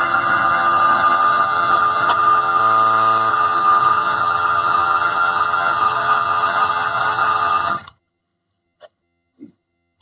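Electric rotary vacuum pump switched on and running steadily with an even motor hum, evacuating a repaired freezer's refrigeration circuit of nitrogen, air and moisture before the refrigerant charge. It stops abruptly about seven and a half seconds in.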